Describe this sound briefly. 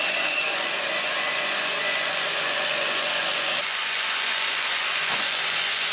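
Braher Medoc band saw running with a steady motor hum while its blade cuts through fish, a continuous rasping, hissing cut noise that swells and eases several times. The low hum drops away late on while the cutting noise carries on.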